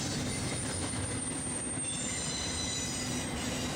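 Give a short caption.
Double-stack intermodal container train's well cars rolling past on steel rails: a steady loud rush of wheel noise.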